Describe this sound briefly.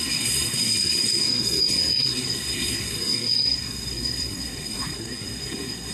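Auckland AM class electric multiple unit running past on the tracks.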